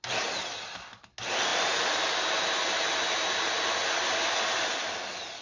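Milwaukee portable band saw motor and drive running, switched on twice: a short run that dies away, then a steady run from about a second in that winds down near the end. With its freshly replaced drive chain and sprocket fitted with no play, it sounds like a new gear.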